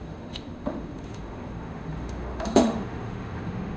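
Kitchen utensils clinking against a frying pan and counter: a few light clicks, then one louder clack about three quarters of the way through, as metal tongs are handled and set down.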